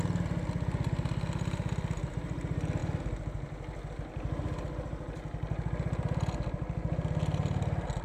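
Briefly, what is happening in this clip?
Motorcycle engine running under way, its firing pulses fast and even.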